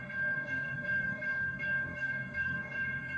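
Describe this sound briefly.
A passenger train runs past.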